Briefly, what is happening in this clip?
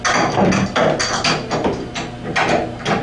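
Irregular knocks and clicks of hands and tools working on the mechanism of a screw-drive lift unit.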